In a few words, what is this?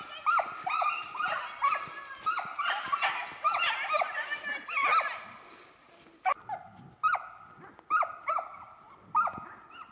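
dog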